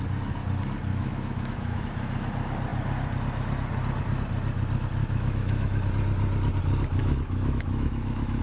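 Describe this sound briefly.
Yamaha XJR1300's air-cooled inline-four, breathing through an Akrapovič muffler, starts and settles at once into a steady idle.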